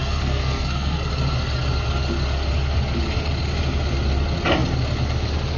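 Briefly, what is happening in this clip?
Hydraulic excavator's diesel engine running steadily with a deep rumble while it works.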